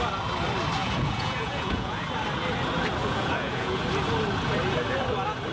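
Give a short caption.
Several people talking at once, overlapping and indistinct, over a steady low rumble.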